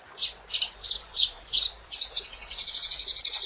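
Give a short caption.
Eurasian tree sparrow chirps in a fast, dense chatter of high notes, in long stretches broken by a few brief pauses.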